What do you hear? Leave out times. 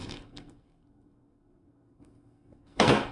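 Thin plastic packaging crinkling and rustling in irregular bursts while small accessories are unwrapped by hand.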